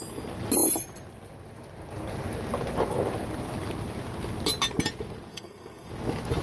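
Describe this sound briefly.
Metal hand tools, sockets and wrenches, clinking together as they are picked up and sorted through.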